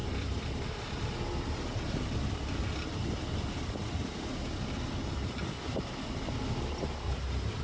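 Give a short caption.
Steady low rumble of wind on the microphone aboard a small boat under way, with water washing along the hull.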